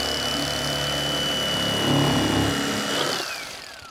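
Electric fillet knife running steadily with a high whine as its blade slices a white bass fillet off the skin. About three seconds in it is switched off, and the whine falls in pitch as the motor winds down.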